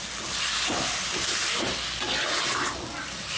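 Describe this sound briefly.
Raw mutton fat sizzling in hot oil with fried onions in a clay pot, stirred with a wooden spoon.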